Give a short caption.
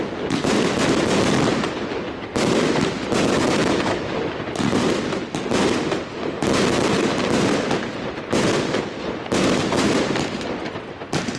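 Aerial fireworks bursting in a rapid, unbroken barrage.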